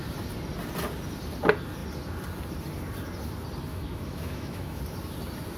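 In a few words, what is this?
room noise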